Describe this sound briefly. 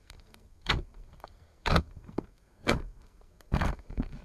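Gold metallic clear-glue slime being squeezed, stretched and folded by hand close to the microphone. It gives an irregular run of sticky pops and clicks, with louder bunches now and then.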